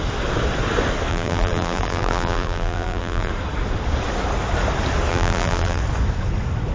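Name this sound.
ocean waves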